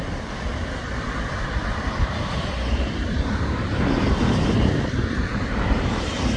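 Scania Citywide low-floor city bus engine running with a low rumble, growing louder about three and a half seconds in and easing off again near the end.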